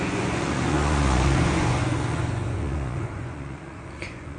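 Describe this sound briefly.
A low rumble with a steady hum, like a road vehicle passing.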